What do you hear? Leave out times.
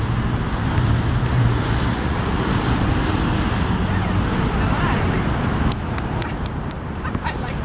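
Steady, loud outdoor background noise with a heavy low rumble.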